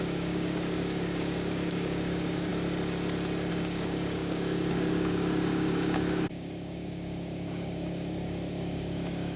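A small engine running steadily with a low pitched drone. The sound drops in level and changes abruptly about six and a half seconds in, then continues just as steadily.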